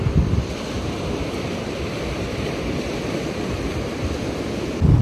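Small waves breaking and washing up the beach, a steady rush of surf. Near the end a louder low rumble comes in suddenly.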